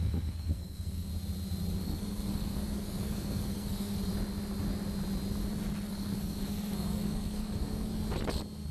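The electric motors and propellers of a DJI 450-clone quadcopter run steadily in fast flight, heard from the camera on the drone, with a steady hum over wind rush. Near the end the sound dips briefly, then the hum drops lower in pitch as the throttle changes.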